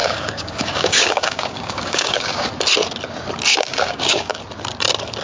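Clear plastic cup scraping and crinkling against wet concrete as spilled strawberry pieces are scooped back into it by hand, a run of irregular crunchy scrapes.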